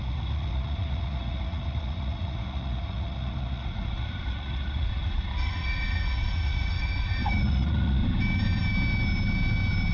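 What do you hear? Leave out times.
Cockpit sound of a Cessna 172 landing: engine at low power and air noise.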